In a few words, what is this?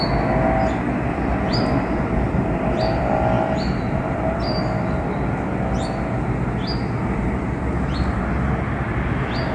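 bird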